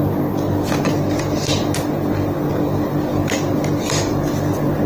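Tarot cards being handled and drawn from the deck: about five short, sharp card clicks and snaps, spaced irregularly.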